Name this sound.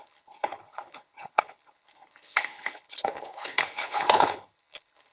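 soldering tools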